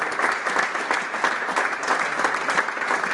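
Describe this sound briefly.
Crowd applauding.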